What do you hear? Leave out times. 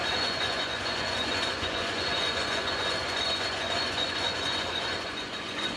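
Atlas metal lathe running in back gear on a quarter-horsepower GE electric motor, with the power feed engaged: a steady mechanical rattle of the gear train with a high gear whine.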